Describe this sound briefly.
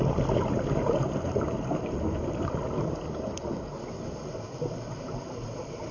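Scuba regulator exhaust bubbles from a diver breathing underwater.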